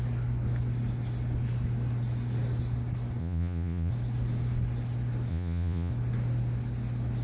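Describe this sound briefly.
A steady low machine hum, even in pitch and level throughout.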